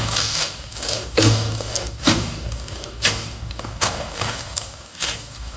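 Glittery slime mixed with foam beads being squeezed and pressed by hand, giving a string of sharp clicks and pops about once a second, the loudest about a second in.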